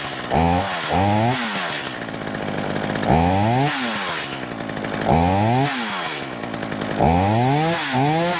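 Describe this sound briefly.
Two-stroke chainsaw being blipped repeatedly from idle to high revs and back.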